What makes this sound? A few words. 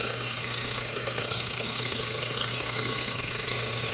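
wind-up toy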